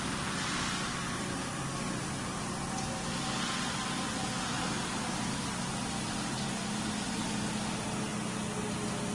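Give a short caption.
Bridge-type CNC vertical surface grinding machine running while grinding a large steel ring under coolant.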